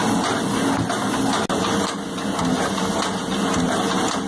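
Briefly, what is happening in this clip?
CD printing machines running in a workshop: a steady mechanical clatter with hissing and frequent sharp clicks.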